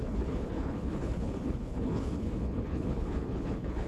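Ride noise inside a KTM-5M3 (71-605) tram under way: a steady low rumble from its running gear on the rails.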